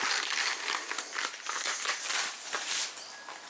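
A bundle of pencils being slid back into a printed paper sleeve: quiet rustling with many small clicks and taps, thinning out near the end.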